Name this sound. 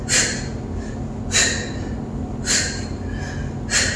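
breathing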